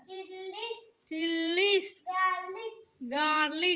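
A young girl's voice reciting words in a singsong chant: four drawn-out phrases with short gaps between them.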